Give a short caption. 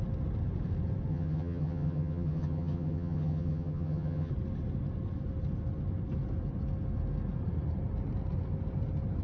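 Airbus A321-232's IAE V2500 turbofans at takeoff thrust, heard from the cabin over the wing: a loud, steady roar and rumble with a steady whine above it, through the takeoff run and lift-off.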